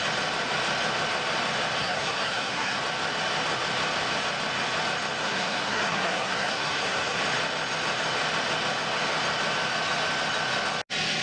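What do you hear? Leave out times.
Colchester Student metal lathe running steadily while its tool turns the edge of a spinning copper disc, rounding the sharp edge off, with a faint steady whine over the machine noise.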